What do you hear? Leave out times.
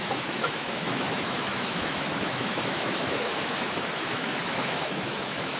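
Steady rushing of a river and small waterfall.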